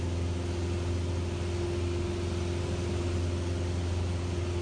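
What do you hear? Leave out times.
Steady drone of a Cessna's single piston engine and propeller, heard inside the cabin in flight.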